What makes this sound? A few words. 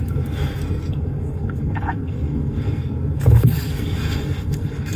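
handling noise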